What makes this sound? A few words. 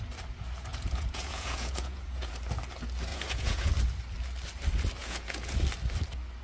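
plastic bag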